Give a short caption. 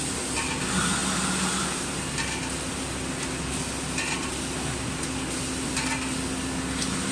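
HIPS plastic sheet extrusion line running: a steady machine hum with a constant high whine, broken by short hisses, faint rising-and-falling tones and a few sharp clacks.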